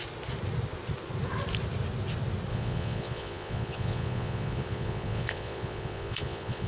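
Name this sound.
spade terminal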